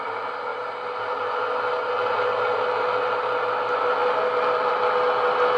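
Sound-decoder recording of a Class 70 diesel locomotive's engine running, played through the model locomotive's small EM1 speaker, with a steady tone throughout. It grows louder from about a second in.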